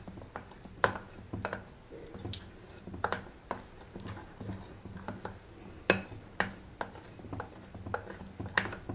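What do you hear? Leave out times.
A utensil stirring cake batter in a glass bowl, clicking and scraping against the glass in quick strokes.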